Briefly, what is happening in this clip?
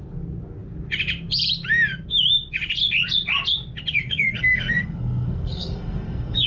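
Orange-headed thrush singing.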